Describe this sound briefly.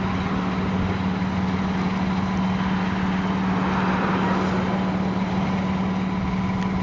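Fire engine's diesel engine idling with a steady drone, with a few short air-brake hisses.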